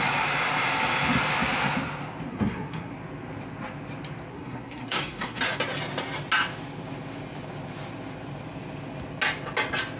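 A steady hiss cuts off about one and a half seconds in, followed by scattered sharp metallic clinks and knocks of tools and faucet parts being handled at a stainless steel sink.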